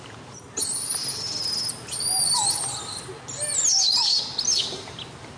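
Long-tailed macaque screaming in distress: a run of high, shrill calls over about four seconds, the first held steady and the last ones falling in pitch, with a few shorter, lower calls among them.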